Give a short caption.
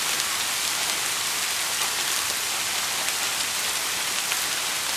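Steady rain, an even hiss with scattered faint drop ticks and a few sharper ones.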